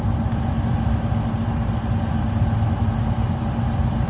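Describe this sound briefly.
Steady low mechanical hum with a few constant tones, like a fan or motor running in the room.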